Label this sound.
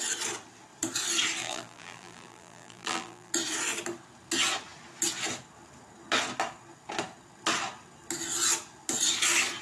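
spoon in pot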